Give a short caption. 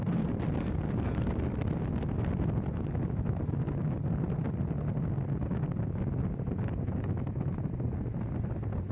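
Boat motor running steadily while under way, with wind noise on the microphone.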